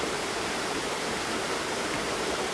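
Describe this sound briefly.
Hammer striking nails into a wooden board roof: scattered blows.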